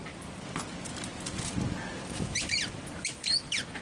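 A small terrier lets out a run of short, high-pitched squeals in the second half, each falling in pitch, while worked up in a tug-of-war game.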